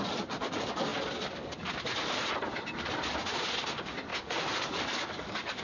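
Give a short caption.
Wide brush scrubbing and slapping acrylic paint onto a large canvas, sped up into a dense, continuous crackling clatter.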